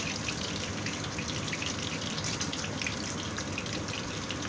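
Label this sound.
frying oil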